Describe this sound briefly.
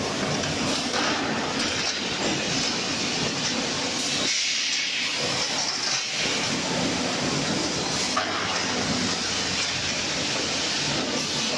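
Wheel rim flash butt welding line running.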